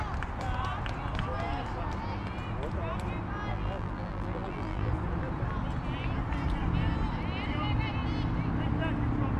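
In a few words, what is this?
crowd voices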